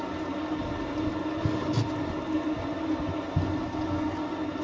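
Pull-out kitchen sink sprayer on its sprinkler setting, running lightly: a steady hiss of water spraying onto the soil of a seed-starting tray, with a steady hum underneath and a single click about two seconds in.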